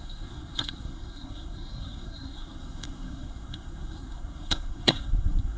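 A crow's beak striking the feeder tray as it pecks up mealworms: a handful of sharp taps, spaced irregularly, the two loudest close together near the end.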